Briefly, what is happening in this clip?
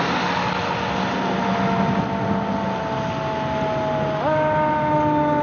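Fire engine siren wailing.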